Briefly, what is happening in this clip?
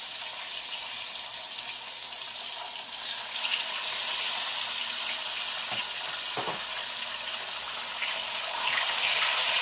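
Tilapia pieces frying in hot oil in a wok.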